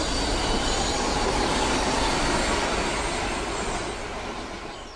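A steady rushing noise with no clear pitch, fading out slowly to silence by the end.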